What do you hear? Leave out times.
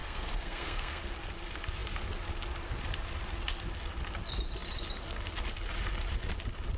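A heavily loaded touring bicycle rolling down a gentle slope, with steady wind buffeting on the microphone and scattered knocks from bumps.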